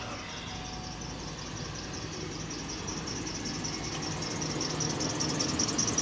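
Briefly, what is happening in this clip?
Hummer H3's 3.5-litre inline-five engine started after a few clicks.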